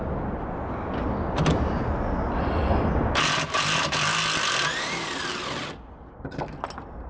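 Cordless drill with a socket extension undoing the mounting bolt of a car's rear shock absorber. The motor runs hard for a few seconds in the second half, its pitch rising and falling near the end, then stops, and a few light clicks follow.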